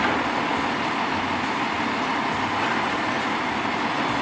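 Automated side-loading garbage truck running with a steady, even noise while its mechanical arm lifts a curbside cart.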